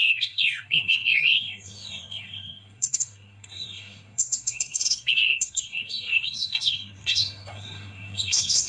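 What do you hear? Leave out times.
Oriental magpie-robin singing.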